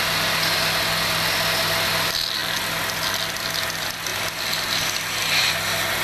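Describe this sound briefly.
Wood lathe's electric motor running with a steady hum, with the hiss and scrape of a hand tool cutting a small piece of spinning wood.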